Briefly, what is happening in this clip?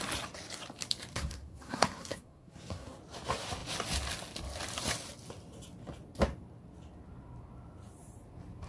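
Packaging crinkling and tearing in irregular bursts, with scattered sharp clicks and knocks and a few short pauses.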